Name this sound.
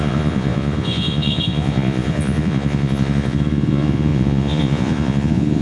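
scooter engine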